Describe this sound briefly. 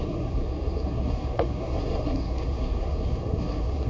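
Steady low outdoor rumble.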